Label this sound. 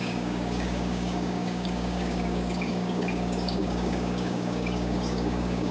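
aquarium filter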